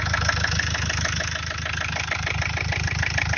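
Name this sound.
diesel engine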